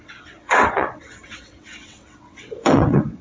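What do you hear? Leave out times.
Claw hammer striking and prying nails out of a wooden post.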